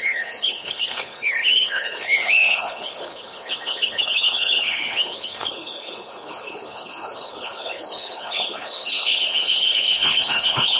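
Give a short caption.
Wild forest ambience: an insect trill pulses steadily at a high pitch throughout.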